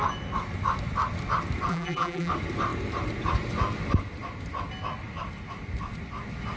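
Model 2-8-0 Consolidation steam locomotive's onboard sound chuffing steadily, about three chuffs a second, through its small speaker. One sharp knock about three and a half seconds in.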